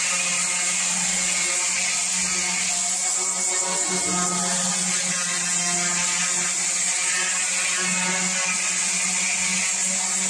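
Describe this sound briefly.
Electric random orbital sander running against the painted cast-iron underside of an old claw-foot tub, grinding off rust and flaking paint.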